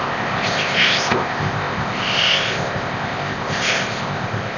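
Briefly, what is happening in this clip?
Long kitchen knife drawn through a raw tuna loin on a cutting board.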